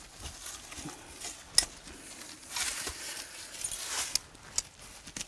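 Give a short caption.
Hand trowel digging and scraping in forest soil and dry leaves, with dirt scooped into a sifting screen, while a trap set is dug for a foothold trap.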